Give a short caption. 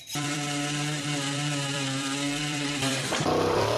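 A run of saw sounds. First rapid rhythmic sawing strokes.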